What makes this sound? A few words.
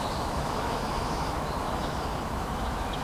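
wind in trees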